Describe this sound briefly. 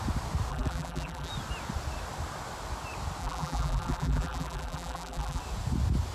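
Wind buffeting the microphone in irregular gusts of low rumble, with a few faint, short bird chirps.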